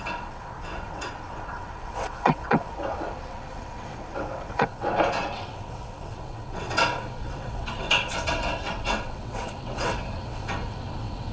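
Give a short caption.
Scattered metal clicks and clinks of nuts, clamp hardware and hand tools as the nuts are fitted and tightened on the U-bolt clamps holding a utility trailer's axle to its leaf springs.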